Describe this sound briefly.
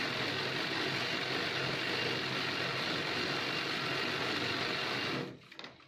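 Chauhan sewing machine stitching a seam at a steady speed.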